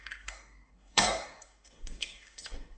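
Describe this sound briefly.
Chef's knife chopping spring onions on a wooden cutting board.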